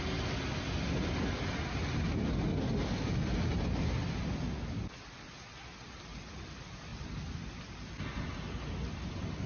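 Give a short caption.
Steady rain with thunder rolling in long, low rumbles.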